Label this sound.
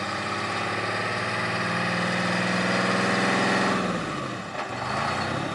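truck engine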